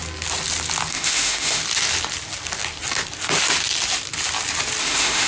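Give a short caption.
Bubble wrap crinkling and rustling as it is pulled off a boxed teapot, with three sharp cracks.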